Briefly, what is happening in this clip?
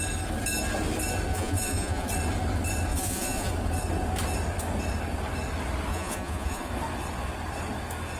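Southern Railway No. 2601 diesel locomotive running past with a passenger train.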